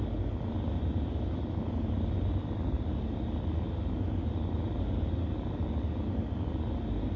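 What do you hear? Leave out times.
Domestic cat purring steadily and close up during nursing, a continuous low rumble.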